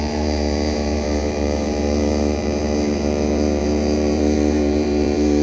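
CNC oscillating knife running, its blade vibrating up and down as it cuts through a graphite sheet, giving a steady buzz.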